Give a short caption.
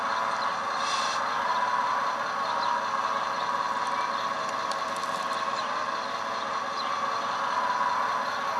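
1/14-scale RC hydraulic excavator and tipper truck at work: steady simulated diesel engine sound from their sound modules, mixed with the whine of the excavator's electric hydraulic pump.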